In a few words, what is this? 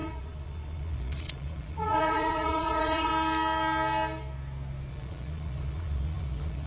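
train horn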